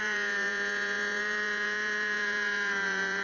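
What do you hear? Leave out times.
Large two-stroke Stihl chainsaw at full throttle ripping lengthwise through a log in a freehand milling cut.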